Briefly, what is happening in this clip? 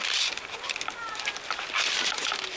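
Foil wrapping of a flower bouquet crinkling in short, faint rustles as it is handled.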